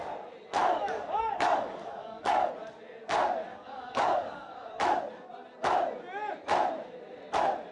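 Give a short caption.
A crowd of men doing matam, striking their bare chests with open palms in unison in a steady rhythm, with a short collective shout on each loud slap.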